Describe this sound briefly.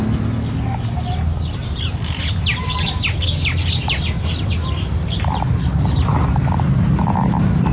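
Small birds chirping.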